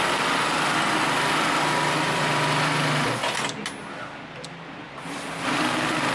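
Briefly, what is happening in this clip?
JUKI PLK-G6030 computer-controlled pattern sewing machine stitching at a steady high speed.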